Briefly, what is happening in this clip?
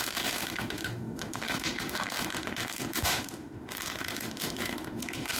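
A clear plastic bag of small brass screws and fittings crinkling in irregular bursts as it is handled.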